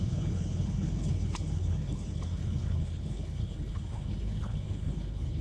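Steady low rumble of a motor vehicle engine running, with a sharp tick about one and a half seconds in.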